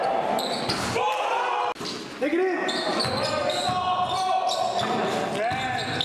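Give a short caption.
Basketball game sounds in a gymnasium: a ball bouncing on the hardwood floor amid steady voices of players and onlookers.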